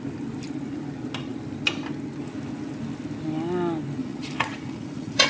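Wooden spatula stirring bulgur wheat in an aluminium pot, with several sharp knocks against the pot, the loudest about five seconds in, over a steady low hum. A brief voiced hum is heard around the middle.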